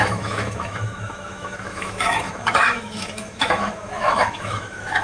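Metal utensil clinking and scraping against a cooking pot in irregular strokes, the loudest about two and a half seconds in, with a low hum that fades after about a second.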